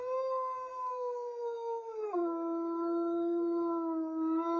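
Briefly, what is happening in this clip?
A large dog howling.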